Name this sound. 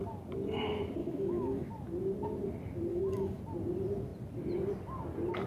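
pigeon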